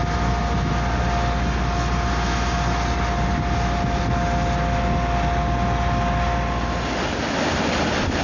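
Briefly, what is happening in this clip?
Water pumped through large discharge hoses pouring and splashing into a canal lock, a steady rush.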